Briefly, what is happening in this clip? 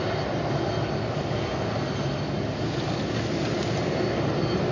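ShinMaywa US-2 flying boat's four Rolls-Royce AE 2100J turboprop engines running steadily as it taxis on the water, a loud, even propeller noise.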